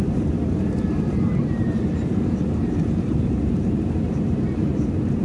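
Steady, loud low rumble of a jet airliner's engines and rushing air, heard inside the passenger cabin during the climb after takeoff.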